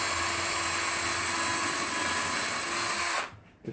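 Cordless drill running at a steady speed as it bores into the edge of an MDF panel without a pilot hole. It stops about three and a half seconds in.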